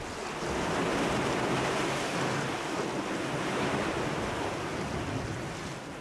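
Sea surf washing against a rocky shore, a surge building about half a second in and then slowly easing, with wind in the background.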